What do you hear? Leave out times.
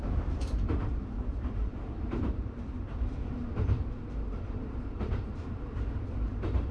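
Diesel railcar running along single track, heard from inside the cab: a steady engine drone under irregular clacks of the wheels over rail joints.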